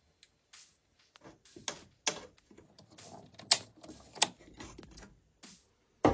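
Diagonal cutting pliers snipping and clicking against the metal parts of a stereo amplifier's open chassis: an irregular string of sharp clicks and snaps, with the loudest clatter near the end.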